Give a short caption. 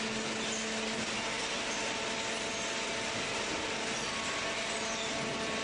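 Hydraulic waste paper baler running: its electric motor and hydraulic pump give a steady, droning hum with a constant pitch.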